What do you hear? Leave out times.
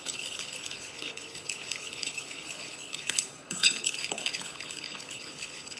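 Fork stirring mashed banana and egg batter by hand in a metal bowl.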